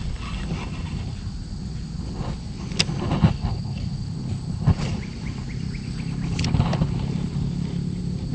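A few sharp clicks from a spinning reel and rod being handled during a cast and retrieve, over a steady low rumble and a constant high, thin whine.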